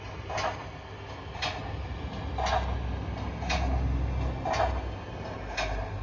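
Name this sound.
model train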